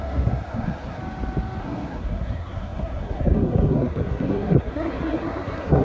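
Mercedes G-Class SUV's engine running with a steady hum that drops slightly in pitch about a third of the way through, under wind buffeting the microphone; a few knocks sound near the end.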